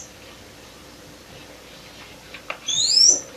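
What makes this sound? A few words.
bird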